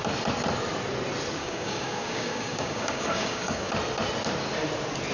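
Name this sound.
hammer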